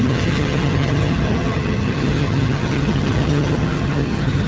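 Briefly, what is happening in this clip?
Freight train of double-stacked container cars rolling past on the tracks: a steady, loud noise of wheels on rail.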